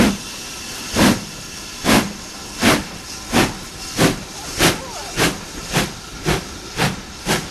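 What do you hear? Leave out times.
Steam locomotive pulling a train away from a standstill.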